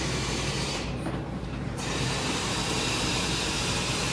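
A steady hiss with a low hum underneath. The upper part of the hiss drops out for about a second, starting around half a second in, and comes back with a small click.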